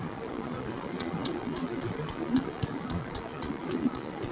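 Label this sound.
funnel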